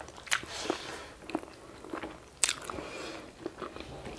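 Close-up eating sounds of rice and pork curry eaten by hand: chewing and mouth smacks with small scattered clicks, and two sharper crunchy bites, one about half a second in and one a little past halfway.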